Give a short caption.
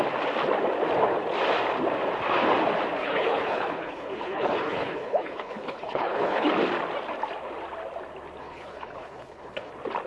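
Hippos in a river: water sloshing and gurgling in uneven surges.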